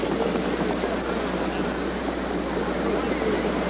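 Steady, even racecourse noise during a harness race, with crowd and track sounds blended into a hiss-like wash. A constant low hum lies underneath.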